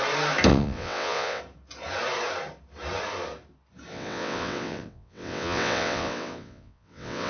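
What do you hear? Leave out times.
Linear-rail carriages of a RatRig KillerBee CNC frame rolling along their rails as the gantry is pushed back and forth by hand.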